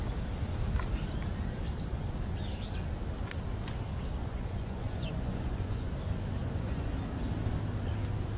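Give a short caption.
House sparrows and European starlings giving short, scattered high chirps over a steady low background rumble.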